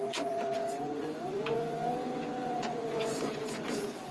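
Compact loader's engine running as the machine drives, its pitch rising about one and a half seconds in and dropping back near the end, with a few sharp clanks, the loudest just after the start.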